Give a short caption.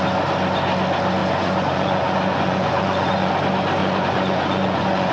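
A large vehicle engine running steadily with a deep, even drone.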